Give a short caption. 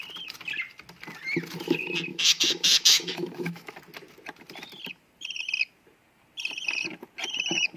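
Budgerigar nestlings calling.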